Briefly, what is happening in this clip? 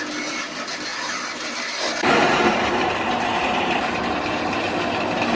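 Electric chaff cutter running with a steady hum, with several louder rough bursts as carrots and potatoes are fed in and chopped.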